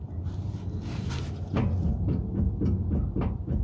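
Ford 8.8 rear differential clunking as its pinion yoke is turned by hand: a run of short knocks, about two a second, over a steady low rumble. It clunks more than usual because the differential has been drained of gear oil.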